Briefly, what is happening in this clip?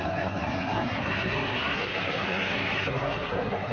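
Tractor-driven wheat thresher running at speed: a steady, loud mechanical drone with a dense rushing noise over it as the threshing drum and fan work.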